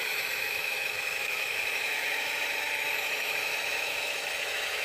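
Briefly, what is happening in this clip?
Radio-controlled scale model wheel loader working: a steady whir of its motors and gears, rising and falling in pitch as it drives and moves the bucket, with a low hum that cuts in and out several times.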